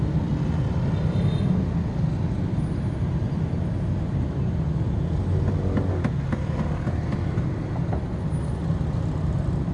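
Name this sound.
road traffic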